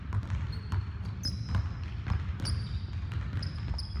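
Basketball sneakers squeaking in short high chirps on a hardwood gym floor, with a basketball bouncing and thudding on the court, over a steady low rumble.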